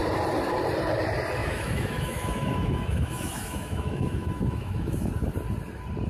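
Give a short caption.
Indian Railways passenger train hauled by an electric locomotive, rolling slowly past along a platform.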